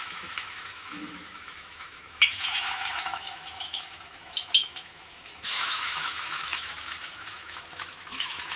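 Batter-coated soya chunks deep-frying in hot oil in a steel kadai, sizzling with small crackles. The sizzle surges about two seconds in and again near five and a half seconds in as more pieces are dropped into the oil.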